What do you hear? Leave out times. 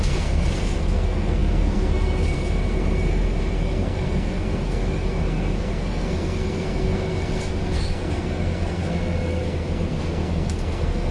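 Scania Citywide 12LF CNG city bus heard from inside while driving: the rear-mounted Scania OC09 five-cylinder gas engine and driveline give a steady low rumble.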